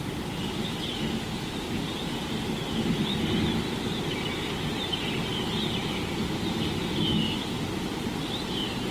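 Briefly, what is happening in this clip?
Many short, high bird chirps scattered throughout, over a steady low outdoor background rumble.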